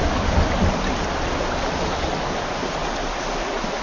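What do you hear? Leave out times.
Shallow creek running over rocks, a steady rushing.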